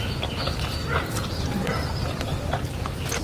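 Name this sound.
animal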